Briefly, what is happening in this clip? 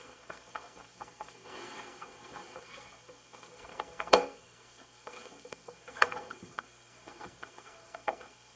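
Handling noises close to the microphone: light rustling and clicks with scattered knocks.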